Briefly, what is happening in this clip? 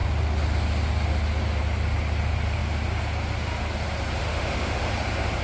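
Steady low hum of a distant city and harbour at night.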